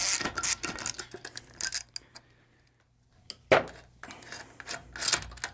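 A 17 mm socket wrench worked in quick, short counterclockwise strokes, loosening the nylon locking nut on an electric outboard's propeller shaft, for about two and a half seconds. About three and a half seconds in comes one sharp clunk of a tool set down, followed by light metallic clinks.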